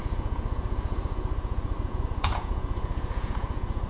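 A single computer keyboard keystroke about two and a half seconds in, over a faint steady low hum.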